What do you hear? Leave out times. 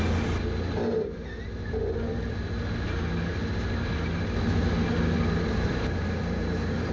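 Tractor engine running steadily while it pulls an International small square baler through a windrow of grass hay.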